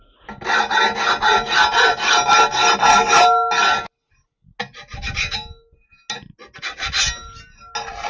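Hand file rasping along the cropped edge of a 5 mm steel plate clamped in a bench vise, taking off the burrs. Quick, continuous strokes with a ringing tone from the plate run for about three and a half seconds, then a short pause, then shorter, more spaced-out strokes.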